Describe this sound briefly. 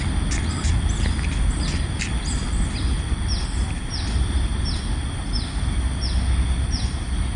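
Outdoor riverside ambience: a low steady rumble under a steady high-pitched hum.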